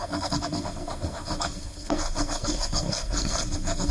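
A coin scratching the coating off a scratchcard: a quick, continuous run of small rasping strokes, one a little louder about two seconds in.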